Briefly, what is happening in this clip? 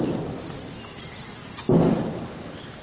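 Pig-tailed macaque infant whimpering.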